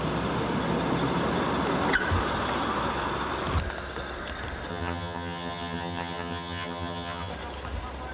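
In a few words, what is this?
traffic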